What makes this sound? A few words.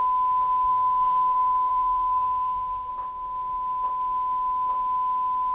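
test tone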